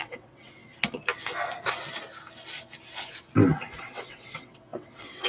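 A person chewing a mouthful of hot-pepper pizza: soft wet mouth clicks and smacks, and breaths through the nose. A short low grunt comes about three seconds in.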